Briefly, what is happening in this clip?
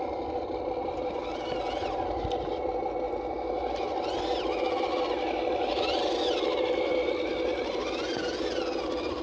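Electric motor and gearbox of a 1/12-scale RC KrAZ 260 six-wheel truck whining steadily as it drives through water, with a higher whine that rises and falls as the throttle changes.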